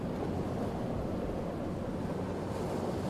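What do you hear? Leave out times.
Ocean surf washing continuously onto a beach.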